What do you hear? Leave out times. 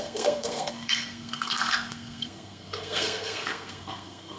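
Irregular clinks and clatters of kitchenware: a frying pan, spatula and table knife knocking against a ceramic plate as pancakes are served and spread is put on them.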